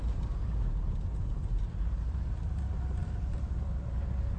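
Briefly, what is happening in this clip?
1988 VW Golf Mk1 Cabriolet's 1.6-litre four-cylinder engine pulling the car along.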